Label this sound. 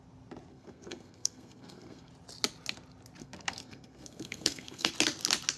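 tape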